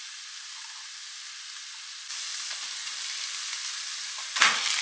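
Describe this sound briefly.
Rice and diced chicken frying in butter in a nonstick frying pan, a steady sizzle with taps and scrapes of a wooden spatula.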